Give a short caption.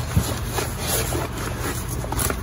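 Soft rustling of backpack fabric and scattered light knocks and clicks as a pouch and other small items are packed into a backpack, over a low steady hum.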